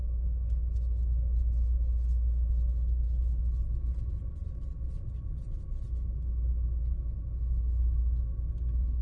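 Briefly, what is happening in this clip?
Passenger train car running along the rails at speed, heard from inside: a steady low rumble with a faint steady high hum and scattered light clicks.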